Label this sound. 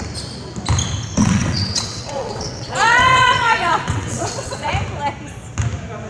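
basketball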